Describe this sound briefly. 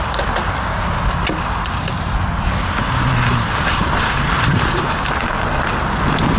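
Steady rumbling hiss of movement along a loose gravel track, with scattered sharp clicks of stones.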